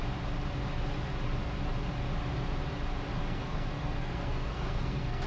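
Steady drone of a fan running, with a low hum, as from a range hood or air conditioner. A few faint ticks near the end.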